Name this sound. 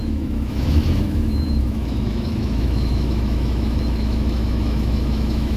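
bus engine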